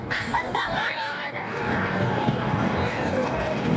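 Young women laughing and squealing on an amusement ride for about the first second and a half, then a steady mix of voices and ride noise.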